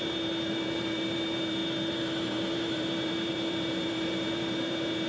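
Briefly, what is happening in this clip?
A steady electric motor drone with one strong low tone and fainter high whines.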